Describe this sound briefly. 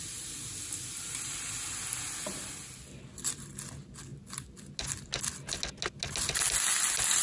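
Noodles and okonomiyaki sizzling on a hot plate in two stretches that each cut off abruptly, with light clicks and taps of utensils between them.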